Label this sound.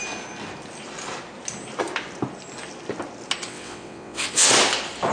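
clinks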